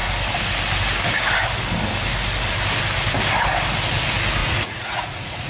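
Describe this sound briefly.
Stir-frying green beans and chicken skin in a nonstick wok.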